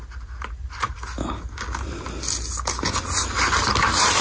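Paper seal strip being picked at and torn from a cardboard product box by fingers: a few faint ticks at first, then rustling and tearing that grows louder toward the end.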